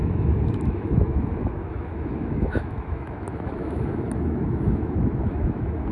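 Outdoor city background: a steady low rumble with a few faint clicks.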